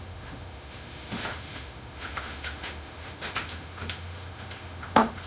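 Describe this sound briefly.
Metal clamps clinking and knocking against the workbench and the glued-up pine blocks as they are set and screwed tight.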